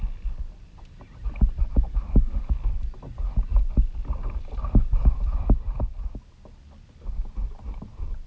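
Choppy seawater slapping and splashing against a plastic kayak hull, with wind buffeting the camera microphone as a low rumble and irregular knocks from the hull. The rumble eases for about a second near the middle.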